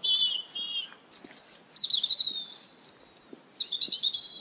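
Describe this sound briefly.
Asian glossy starlings calling.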